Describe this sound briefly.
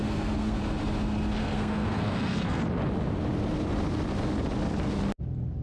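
Jet ski engines running at speed, with wind buffeting the microphone and water spray hissing.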